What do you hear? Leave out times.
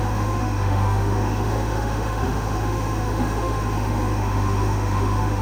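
Heavy diesel engine running steadily as a deep hum, with slight swells in level now and then.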